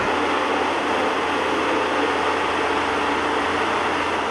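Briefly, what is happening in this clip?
Shantui crawler bulldozer's diesel engine running under load as it pushes earth, with clatter now and then.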